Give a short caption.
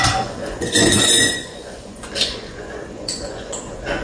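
Glass bowls and a metal utensil clinking and knocking against each other and the tabletop in scattered taps.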